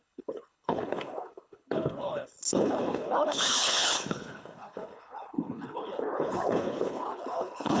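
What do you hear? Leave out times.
Fireworks going off.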